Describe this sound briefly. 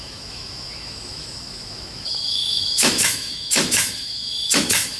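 Pneumatic nail gun firing nails into wooden boards: about twenty sharp shots in quick clusters of two to five.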